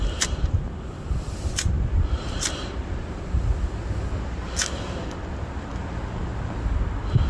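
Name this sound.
lighter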